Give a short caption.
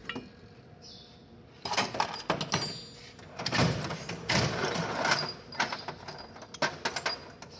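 Irregular metal clicks and clinks of a wrench and sockets working the bolts on a rear axle's brake backing plate.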